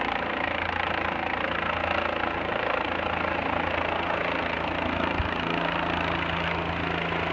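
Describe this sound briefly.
Air ambulance helicopter coming in to land, its rotor sound steady and growing gradually louder as it descends and nears.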